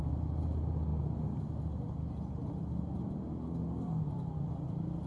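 Steady road traffic: cars and motorbikes passing on a multi-lane city road, with a low engine rumble. One vehicle's engine hum stands out from about halfway through.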